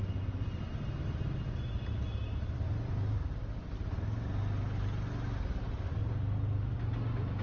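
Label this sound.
siren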